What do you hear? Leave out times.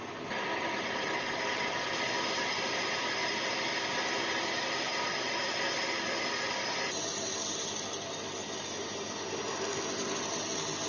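Power tools running on wood, a steady noisy machining sound that changes character abruptly several times.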